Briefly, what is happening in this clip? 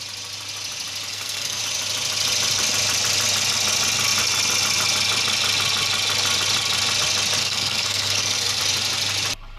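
Volvo B230 2.3-litre four-cylinder engine running with a light, even knock of piston slap, reduced now that the engine runs at proper temperature on a 92-degree thermostat.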